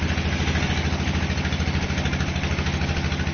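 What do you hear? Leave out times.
Band sawmill running, its vertical blade sawing lengthwise through a log on the carriage: a steady machine drone with a constant hiss of cutting.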